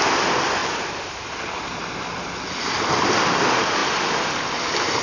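Water rushing and splashing along the hull of a moving boat, with wind on the microphone; the rush swells, eases for a couple of seconds, then swells again.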